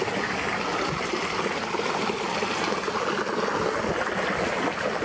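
Water running in a small ditch: a steady rushing trickle.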